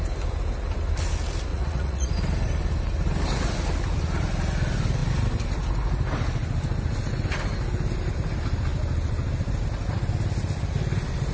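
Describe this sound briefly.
Diesel locomotive engine running as the locomotive shunts slowly along the yard tracks: a steady low rumble.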